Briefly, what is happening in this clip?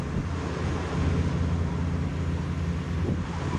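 Peterbilt semi tractor's diesel engine running steadily as the truck rocks the trailer back and forth to slide its tandem axles, with wind buffeting the microphone.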